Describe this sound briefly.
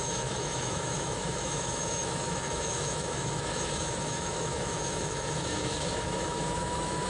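Airbus H145 helicopter on the ground with its twin turboshaft engines running and its five-blade main rotor turning.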